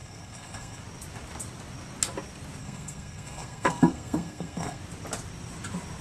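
Scattered light clicks and taps, sharpest about two and three and a half seconds in, of a Briggs & Stratton Quantum lawn mower's plastic recoil starter pulley being handled and seated in its metal starter housing.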